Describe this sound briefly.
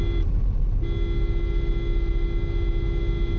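Car cabin noise at highway speed: a steady low rumble of tyres and wind.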